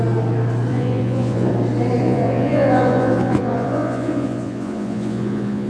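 Indistinct voices talking over a steady low hum, with one sharp click about three and a half seconds in.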